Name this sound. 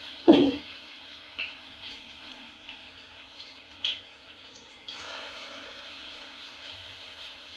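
deep frying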